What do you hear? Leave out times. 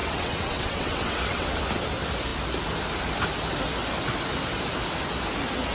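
A chorus of insects in the forest, a steady high-pitched drone with no pauses.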